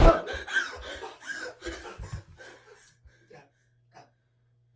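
A single loud gunshot, then a run of quick, ragged gasping breaths that die away about three seconds in.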